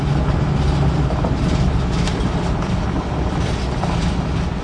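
Pickup truck driving on a gravel road, heard from inside the cab: steady engine and tyre rumble with scattered ticks of gravel striking the truck.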